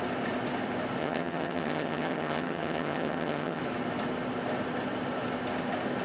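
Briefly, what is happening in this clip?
GE Dual Wave microwave oven running: a steady, even hum with fan noise and no change in level.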